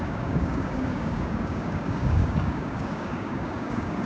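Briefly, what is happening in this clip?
Steady even background noise with no distinct events.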